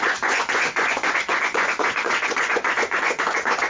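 A small group of people clapping by hand, a short round of applause with many overlapping claps at an even pace.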